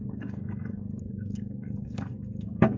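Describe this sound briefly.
A small boat motor hums steadily. Over it come rustling and light clicks as a collapsible crab trap's net mesh and metal frame are handled.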